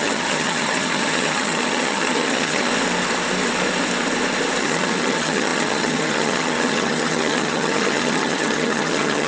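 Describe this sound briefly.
Food processor motor running.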